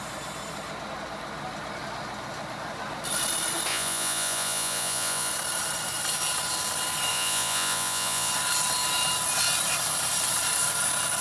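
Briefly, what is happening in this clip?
Band sawmill running through a mahogany log: a steady mechanical din with a constant high whine.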